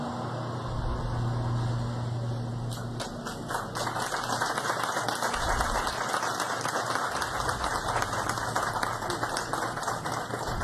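Audience applauding, starting about three seconds in and holding steady, a dense patter of many hands clapping. Before it, a low steady hum.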